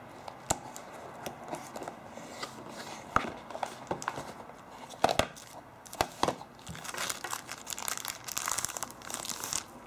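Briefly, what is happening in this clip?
Cardboard phone box and the phone's clear plastic wrapping being handled by hand: scattered taps, scrapes and rustles.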